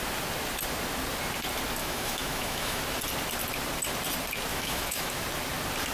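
Light, irregular clicks and ticks of a Singer sewing-machine foot controller's plastic housing and small metal parts being handled and fitted together with a screwdriver, coming more often about halfway through.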